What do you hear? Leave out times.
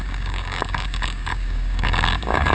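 Quad bike (ATV) engine running close up while riding a rough dirt trail, its note swelling and easing several times with the throttle.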